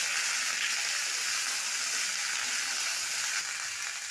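Diced vegetables (carrot, green beans, potato, papaya) sizzling steadily in a little hot mustard oil in a wok as they are stirred, being lightly fried to take off their raw edge.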